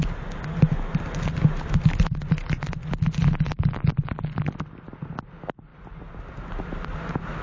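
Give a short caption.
Heavy rain and gusting wind in a storm, buffeting the microphone, with many sharp cracks of raindrops striking the camera.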